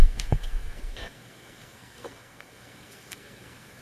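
A few faint, small clicks in the first second or so, then near silence.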